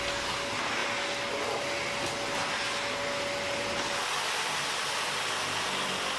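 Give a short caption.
Steady machine noise: a continuous hiss with a humming tone.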